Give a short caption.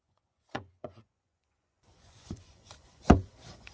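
Cleaver chopping through lamb rib bones into a wooden cutting board.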